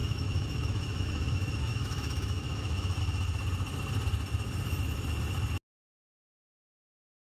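Small gasoline engine of an amusement-ride car idling, heard from the driver's seat as a steady low rumble with a faint high whine. The sound cuts off abruptly about five and a half seconds in.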